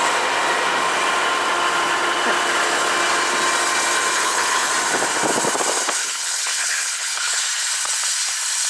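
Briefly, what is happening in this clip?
Loud, steady rushing noise from a car driving alongside a moving BNSF freight train: wind and road noise mixed with the train's running sound.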